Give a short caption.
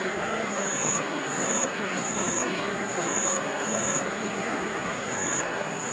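An insect calling.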